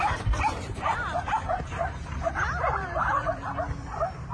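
Several dogs barking and yipping in quick, overlapping short calls, several a second, with whines mixed in; a longer, lower drawn-out whine runs through the second half.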